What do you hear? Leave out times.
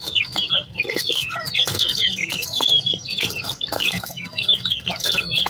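A group of grey francolin chicks giving short, high peeping calls in quick, overlapping succession, with sharp little taps from pecking at the feed and soil.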